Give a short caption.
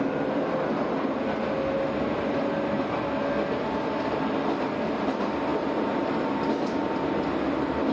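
Izuhakone Railway Sunzu Line electric train running along the line, heard from inside the rear cab: steady wheel and running noise.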